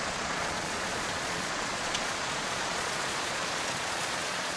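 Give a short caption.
Steady rain falling on broad leaves: an even, unbroken hiss of drops.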